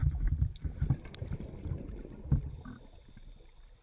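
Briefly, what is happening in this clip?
A scuba diver breathing through a regulator underwater. Heavy water sloshing and bubbling comes first.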